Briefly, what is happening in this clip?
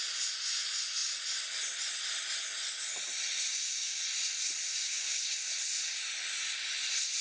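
Oxygen and MAP gas torch flame hissing steadily into a crucible as it melts sterling silver scrap.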